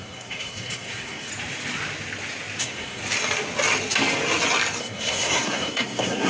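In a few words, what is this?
ladle and pot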